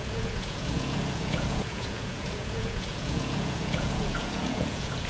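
Chopped onion and sliced bell peppers sizzling in hot oil in a frying pan, with small pops scattered throughout.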